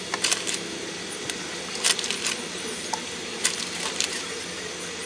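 Wooden skewers and a plastic zip-top bag of marinated meat being handled while threading kebabs: a scattering of short, sharp clicks and crinkles, about ten in all, over a steady low hum.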